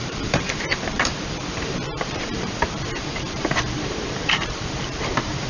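A handful of light, irregular clicks and ticks from a circuit board and its plastic retaining clips as the board is eased out of a plastic housing, over a steady background hiss.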